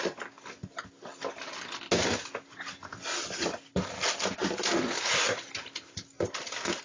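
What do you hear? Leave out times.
Paper and cardboard rustling and crinkling as a shipping box of cosmetics is unpacked by hand: irregular crackles with a couple of sharper knocks.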